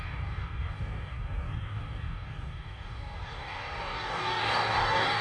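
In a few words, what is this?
jet engine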